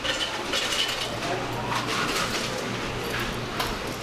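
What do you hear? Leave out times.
Fast-food restaurant din: scattered clinks and clatter of dishes and cutlery over an indistinct murmur of voices.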